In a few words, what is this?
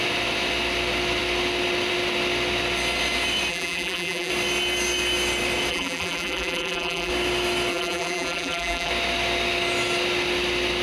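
table saw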